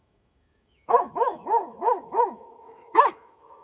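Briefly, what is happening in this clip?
Livestock guardian dog barking: a quick run of about five barks.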